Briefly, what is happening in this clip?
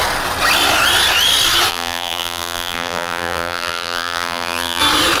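Electric motor whine of a brushless four-wheel-drive radio-controlled car driving around, the pitch rising and falling again and again as the throttle is worked.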